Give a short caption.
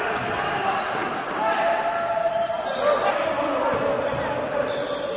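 Indoor basketball game echoing in a large gym hall: the ball bouncing on the court and players' voices.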